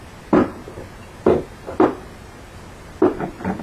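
Small craft spray bottles being set down one by one into a drawer: four sharp clacks about a second apart, with a few lighter clicks after the last. Loud, as the crafter remarks.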